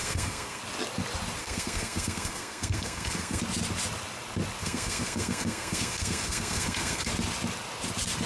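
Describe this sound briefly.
Hand rolling a lump of Play-Doh into a long strand on a tabletop: irregular thuds and knocks of the palm and fingers against the table, with sharper clicks here and there.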